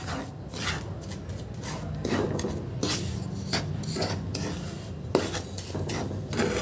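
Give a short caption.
A spoon stirring and scraping dry, ghee-roasted semolina and powdered sugar around a nonstick pan.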